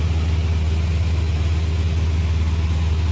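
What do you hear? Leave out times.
Cessna 172's piston engine and propeller running at a steady, unchanging pitch, a loud continuous drone.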